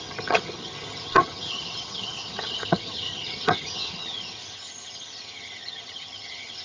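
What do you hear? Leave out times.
Birds chirping steadily.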